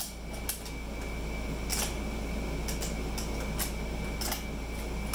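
Ratchet strap buckle being worked to tighten the strap, a string of irregular clicks about every half second as the ratchet handle is cranked.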